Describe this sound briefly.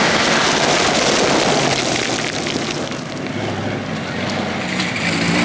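Off-road competition vehicle's engine revving.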